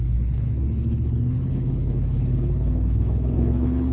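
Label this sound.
car engine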